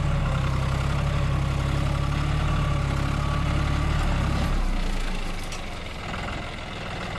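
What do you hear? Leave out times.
John Deere 5050D tractor's three-cylinder diesel engine running under load as its front dozer blade pushes earth.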